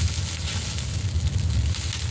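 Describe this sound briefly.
A sausage sizzling on a wire grill rack over glowing charcoal: a steady hiss broken by scattered sharp pops and crackles, with a low steady rumble underneath.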